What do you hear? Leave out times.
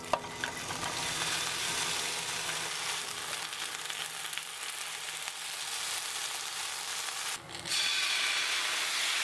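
Sliced lotus root sizzling in hot oil in a frying pan while wooden chopsticks turn it, a steady hiss with a few clicks.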